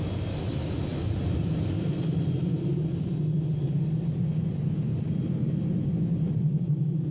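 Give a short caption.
Car wash blower dryers running, a loud steady rumble heard from inside the car.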